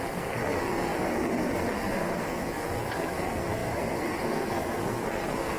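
Sea water washing steadily against shoreline rocks.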